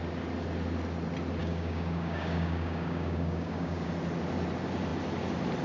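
Car ferry's engines droning steadily with a constant low hum, over the rush of water churning along the hull in its wake.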